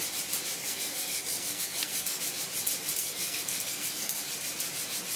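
Roasting coffee beans rattling and sliding inside a hand-held mesh roaster as it is shaken back and forth over a gas burner, a steady swishing in a quick, even rhythm.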